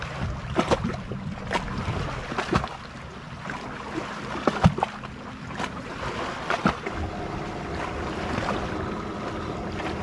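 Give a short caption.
Background sound of a bass boat sitting on a calm lake: wind and water noise with scattered light clicks and knocks.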